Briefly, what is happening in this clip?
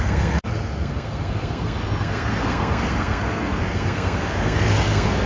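Heavy street traffic of many motor scooters and motorcycles riding past among cars.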